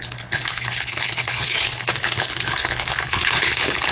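Foil trading-card pack being torn open by hand: crackly crinkling of the foil wrapper, louder in a couple of stretches as the seam gives.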